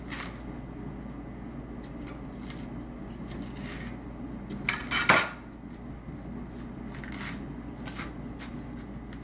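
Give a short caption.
Kitchen knife cutting and scraping into the fibrous husk of a young coconut, with scattered short scrapes and taps against the cutting board.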